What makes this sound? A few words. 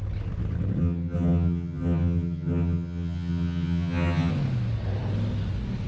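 car engine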